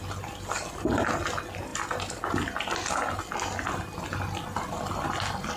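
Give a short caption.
Thick Japanese curry simmering in a pot, faintly bubbling and popping, with a wooden spatula stirring through it and scraping the pot.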